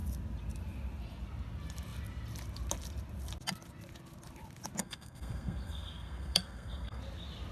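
Metal fork mashing and stirring soft mashed sweet potato in a ceramic bowl, with wet squishing and a few sharp clicks of the fork against the bowl. The loudest click comes near the end.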